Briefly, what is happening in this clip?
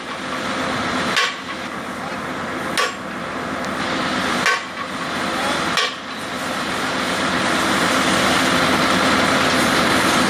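Engine of a large piling drill rig running steadily.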